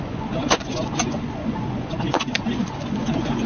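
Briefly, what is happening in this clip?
Slingshot shots striking a target of denim over a cardboard tube and cardboard box: a series of separate sharp cracks.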